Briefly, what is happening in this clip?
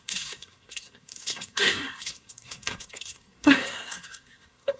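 Clothes hangers clinking and rattling against each other on a closet rod in irregular bursts as an animal climbs among them.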